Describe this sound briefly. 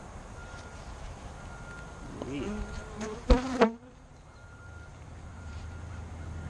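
Saskatraz honey bees buzzing around an opened hive, with bees flying close to the microphone so the hum rises and falls.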